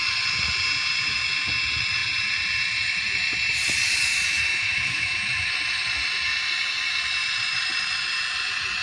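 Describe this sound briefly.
HO-scale model diesel locomotive's electric motor and gears whining steadily as it pulls a passenger train along the layout, several high tones over a hiss.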